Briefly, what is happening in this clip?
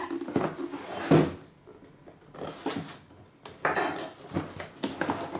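A small kitchen knife slits the tape and cardboard of a product box, which is turned over and set against a wooden tabletop.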